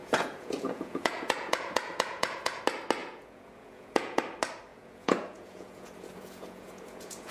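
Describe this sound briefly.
Flint dagger being knapped by hand: bursts of quick rasping, scraping strokes on the flint, broken by a few sharp single clicks.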